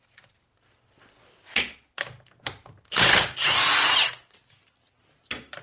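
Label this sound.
power tool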